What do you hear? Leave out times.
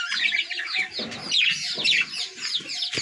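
A flock of caged budgerigars chattering with rapid high chirps throughout, with a few short wing flutters.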